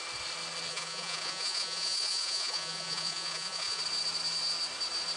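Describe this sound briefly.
Electric plunge router running at full speed with a steady whine, its bit cutting into the painted wooden planks of a cable-spool tabletop, louder during the cutting stretches.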